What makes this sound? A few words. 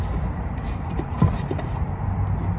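plastic clip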